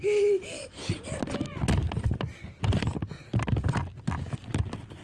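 Handheld phone being jostled and knocked about: a quick string of thumps and rubbing knocks, with one loud bump about two seconds in. A child's brief wail at the very start.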